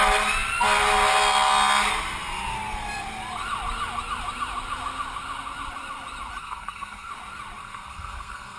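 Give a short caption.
Ambulance horn sounding in two loud blasts.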